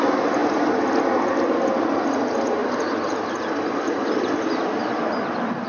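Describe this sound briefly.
Airbus A320 jet on short final passing low overhead and moving away, its engines' roar fading steadily as it descends toward the runway.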